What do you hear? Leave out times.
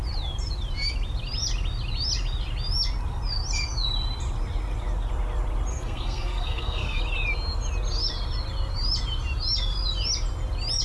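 Songbirds singing in the surrounding trees.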